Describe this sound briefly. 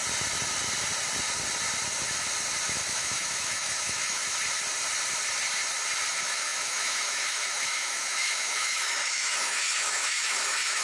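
Steam jetting from a stovetop pressure cooker's central vent with a loud, steady hiss.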